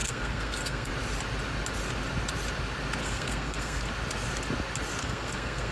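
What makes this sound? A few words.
glass screen protector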